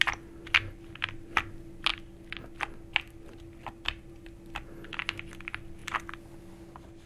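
Typing on a Glacier 80 tenkeyless mechanical keyboard with lubed, filmed Black Cherry Pie linear switches, a POM plate, PE and Poron foam, a tape mod and GMK ABS keycaps: a stream of keystroke clacks, several a second and irregular.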